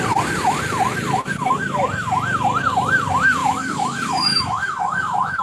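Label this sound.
siren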